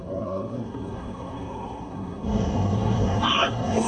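Bumper boat's motor running with a steady hum. About two and a half seconds in a louder rushing noise joins it, with a brief high squeal near the end.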